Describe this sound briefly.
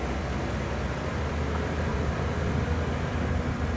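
Heavy diesel earthmoving machinery running steadily with a deep rumble, the level swelling a little now and then.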